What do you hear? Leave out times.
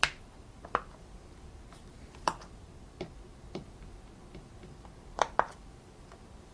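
Silicone bubbles of a small Go Pop! push-pop fidget toy being pressed in one at a time: about ten short, sharp pops at irregular intervals, a few in quick pairs.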